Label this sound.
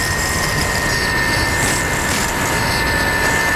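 model aircraft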